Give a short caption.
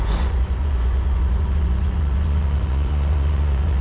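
Caterpillar 3406B diesel in a 1984 Peterbilt 362 cabover running, with a few short sharp clicks and hisses of air from the brake system.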